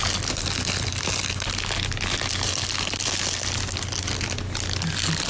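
Clear plastic packaging crinkling as it is pulled off a ring light and its coiled cable: a dense, irregular run of small crackles.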